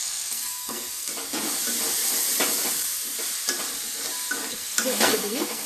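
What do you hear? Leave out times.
Chopped onion, capsicum and tomato sizzling as they stir-fry in an aluminium kadhai, with a spatula repeatedly scraping and knocking against the pan as the vegetables are turned.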